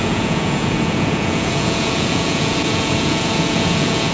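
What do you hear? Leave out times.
CNC metal spinning machine running, spinning and forming a metal bottle cylinder, with a steady hum and a high whine.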